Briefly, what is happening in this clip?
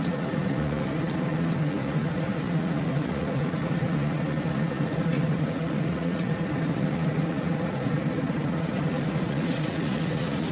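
Garlic and diced chicken frying in hot oil in a wok, stirred with a spatula: a steady sizzle with scattered scrapes and clicks of the spatula, over a constant low hum.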